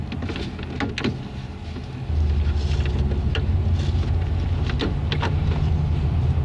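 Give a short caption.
Plastic trim clips of a car's door-pillar panel clicking and snapping as the panel is pressed into place around the seat belt, with the belt webbing sliding as it is pulled and checked. A low hum comes and goes beneath the clicks.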